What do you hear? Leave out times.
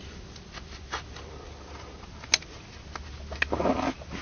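Plastic buckles on a hiking backpack's straps snapping shut.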